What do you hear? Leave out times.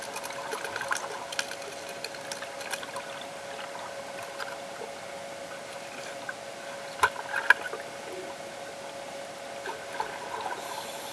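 Underwater in a pool: a steady hum runs throughout.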